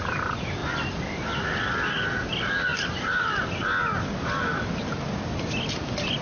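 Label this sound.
bird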